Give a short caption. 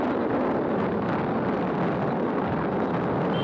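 Steady noise of a moving motorcycle: engine running and wind rushing over the microphone at road speed.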